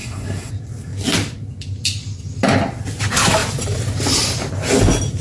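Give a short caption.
A cardboard product box being handled and opened on a plywood workbench: several sharp clicks and knocks against the wood.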